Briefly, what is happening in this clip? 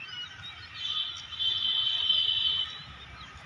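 A high, steady whine comes and goes.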